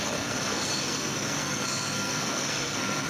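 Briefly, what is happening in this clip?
Single facer corrugating machine running, a loud steady mechanical din of rolls and drive with a high hiss over it and no pauses.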